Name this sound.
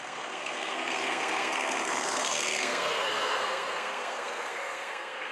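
bus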